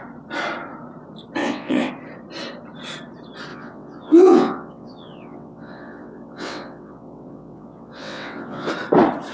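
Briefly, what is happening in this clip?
A man breathing hard and panting between burpees, catching his breath.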